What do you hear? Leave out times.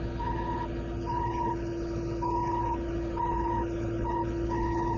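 JCB 3TS-8T Teleskid compact track loader's 74-horsepower diesel engine running as the machine backs up.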